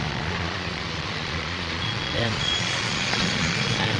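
Road traffic on the street below: a steady rumble of passing engines. In the second half a thin, high beeping tone sounds on and off.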